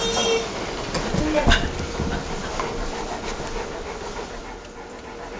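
Large dog panting, with a short high squeal with overtones near the start and a brief lower squeak a little later.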